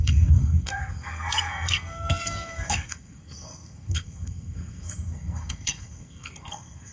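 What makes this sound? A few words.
rooster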